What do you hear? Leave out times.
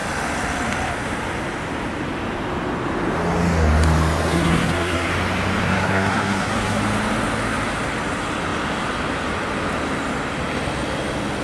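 Road traffic.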